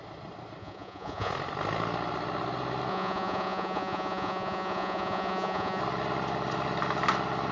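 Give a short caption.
John Deere 440A log skidder's diesel engine running under load as it drags out a log.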